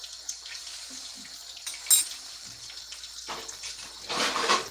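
Pan of İzmir köfte in tomato sauce simmering on a gas stove, a steady faint bubbling hiss. A sharp click comes a little over one and a half seconds in, and a louder rush of noise about half a second long near the end.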